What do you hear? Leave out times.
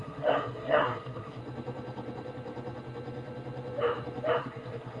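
A dog barking, about six short barks in three groups, over a steady low hum.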